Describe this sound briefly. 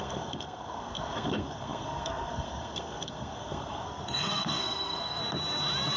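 DeWalt cordless drill/driver driving a screw through a cable strap.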